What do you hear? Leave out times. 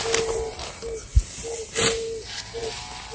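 Ripe, dry wheat being reaped by hand.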